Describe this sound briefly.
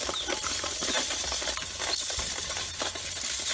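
A large brood of ducklings crowded in an aluminium basin, peeping and chirping over one another in a constant busy chorus.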